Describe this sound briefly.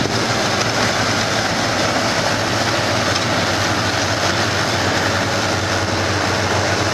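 New Holland tractor and Krone BiG Pack large square baler running steadily while baling straw, a continuous engine and machinery drone.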